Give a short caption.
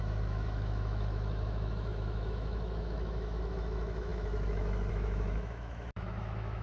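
Diesel engine of heavy earthmoving equipment running steadily.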